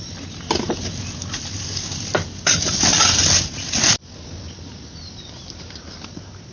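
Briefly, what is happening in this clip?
Steel plates clinking and rice being scooped and rustled onto a banana leaf while a meal is served.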